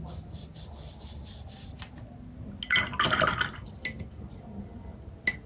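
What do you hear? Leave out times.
Watercolour brush clinking against the water cup.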